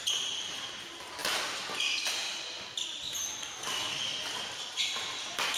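A badminton rally: sharp racket hits on the shuttlecock about once a second, each ringing briefly in a large hall. Court shoes give short, high squeaks on the floor between the hits.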